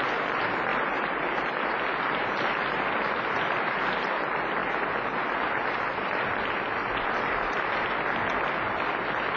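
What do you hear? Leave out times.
Concert audience applauding.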